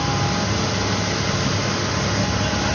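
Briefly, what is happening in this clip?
Komatsu PC195LC excavator's diesel engine running steadily under hydraulic work as the bucket digs.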